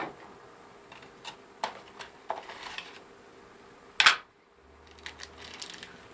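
Hands handling phone accessories and their packaging on a tabletop: a scattering of light clicks and knocks as items are set down and taken out of a cardboard box, the loudest knock about three and a half seconds in.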